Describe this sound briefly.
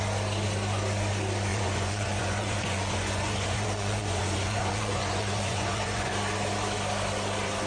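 Aquarium filtration running: a steady rush of moving water over a constant low hum.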